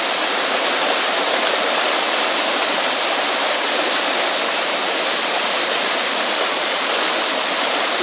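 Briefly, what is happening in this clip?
Mountain stream running high after rain, rushing and splashing over boulders in small cascades: a steady rush of water.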